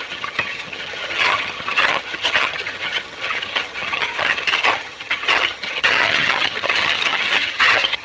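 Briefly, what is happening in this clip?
Irregular knocks, chops and scrapes of hand tools (axes, picks and shovels) cutting wood and digging into earth and rock, from several workers at once.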